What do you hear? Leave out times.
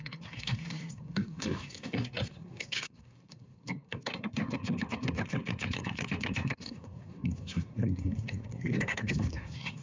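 Socket ratchet clicking in quick runs as brake caliper bolts are backed out, with metal tool clinks in between.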